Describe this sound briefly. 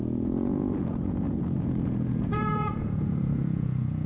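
Motorcycle engine running and revving in traffic.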